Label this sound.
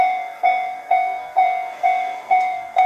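crossing bell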